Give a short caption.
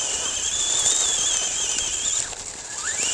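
Ansmann SC4 radio-control short-course truck's electric motor whining, its pitch rising and falling again and again as the throttle is worked, over the rush of tyres on gravel.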